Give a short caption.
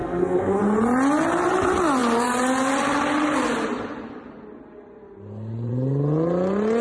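Nissan GT-R R35's twin-turbo V6 through an Armytrix valved exhaust, accelerating hard.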